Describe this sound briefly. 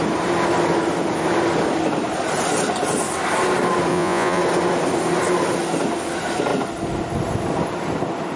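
Tobu 10000-series eight-car electric commuter train passing close by: a steady rumble of wheels on rail with a steady whining tone and scattered clacks over rail joints.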